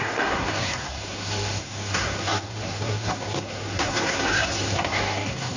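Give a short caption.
Food sizzling in a hot pan while it is stirred, with irregular scrapes and knocks of the utensil over a steady low hum.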